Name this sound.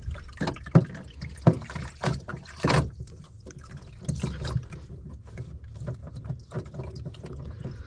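water gushing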